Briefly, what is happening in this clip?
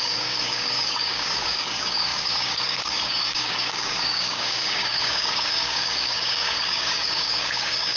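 Aquarium air-pump bubbler in a shallow gravel water dish, bubbling and ticking with scattered small pops over a faint pump hum. A continuous high-pitched trill runs steadily through it.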